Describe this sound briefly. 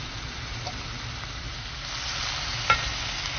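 Sliced lotus root sizzling in soy sauce and sugar in a wok as it braises, stirred with a spatula that clicks against the pan now and then.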